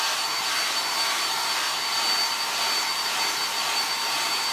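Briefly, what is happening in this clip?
Handheld hair dryer running steadily: a constant blowing rush with a thin high whine over it.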